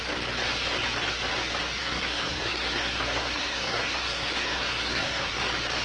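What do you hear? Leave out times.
Steady electrical hissing with a faint low hum, as of laboratory electrical apparatus running, unbroken throughout.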